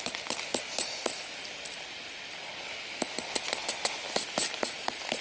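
Rock hammer's pick end chipping into soft sediment around a fossil shell, making quick, light clinking taps. Two runs of about five taps a second, with a pause of about two seconds between them.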